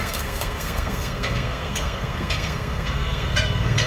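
Plastic wrap crinkling and a cardboard phone box being handled, with a few short crackles, more of them near the end, over a steady low rumble.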